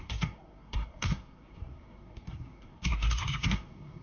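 Typing on a computer keyboard: a few keystrokes at the start, two more about a second in, then a quick run of keystrokes near the end.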